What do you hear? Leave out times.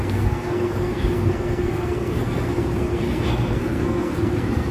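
City street traffic noise: a steady rumble of vehicles with a constant hum running under it.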